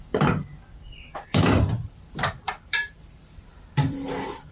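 Glass lid lifted off a frying pan and handled on the stove: a string of sharp clinks and knocks, the loudest about one and a half seconds in, then a short hiss near the end.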